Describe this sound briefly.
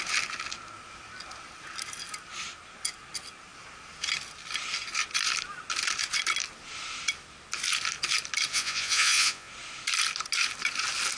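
Small metal hand trowel scooping and scraping gritty potting soil in a plastic planter, the grains and pebbles clicking and sliding against the metal and plastic in repeated bursts with short pauses between.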